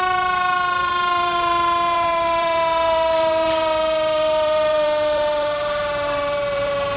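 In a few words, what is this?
siren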